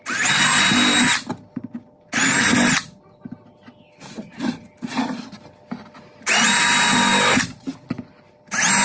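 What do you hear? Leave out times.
Cordless drill with a countersink bit boring and countersinking screw holes in 12 mm plywood.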